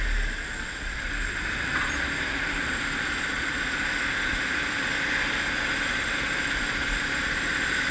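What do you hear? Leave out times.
Jet engine running steadily: a constant turbine whine over a low rumble.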